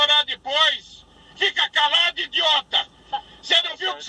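Speech only: a man's voice talking in bursts, with two short pauses.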